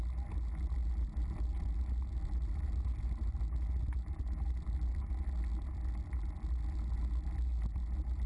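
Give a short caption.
Mountain bike rolling fast over dirt singletrack, heard through a rider-mounted camera as a loud, steady low rumble of wind and trail vibration, with a few faint knocks from bumps.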